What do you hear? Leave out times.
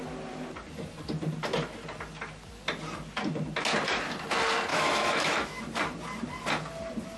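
HP Envy Inspire 7220e inkjet printer printing a test page.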